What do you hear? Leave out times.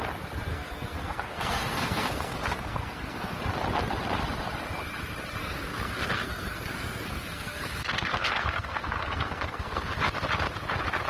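Gilera Runner scooter ridden flat out at about 80 km/h on a top-speed run, its engine under heavy wind noise buffeting the microphone.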